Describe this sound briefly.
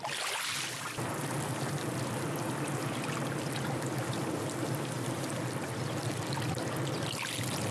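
Sea water washing and trickling gently among shore rocks, a steady soft rush, with three brief louder swishes.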